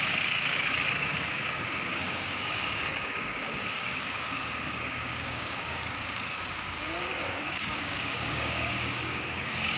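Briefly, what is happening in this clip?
Cars and SUVs driving past on a highway.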